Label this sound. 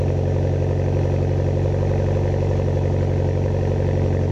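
car exhaust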